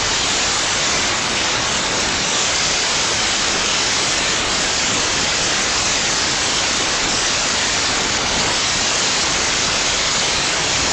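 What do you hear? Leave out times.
Loud, steady hiss of static that does not change, with no speech coming through it.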